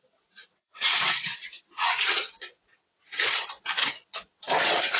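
Plastic bag crinkling and rustling in several short bursts as it is handled.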